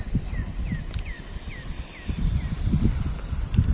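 A bird calling a quick run of short, falling whistled notes, about three a second, which stops a little over halfway through. Under it, low, uneven rumbling of wind buffeting the microphone.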